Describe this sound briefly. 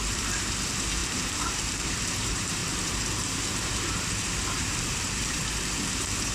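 Heavy rain falling steadily: an even, unbroken hiss of a downpour.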